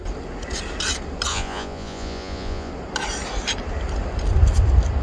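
A small spatula stirring and scraping hash browns and water in a nonstick backpacking frying pan: a few scattered scrapes and taps against the pan. A low rumble runs underneath and swells near the end.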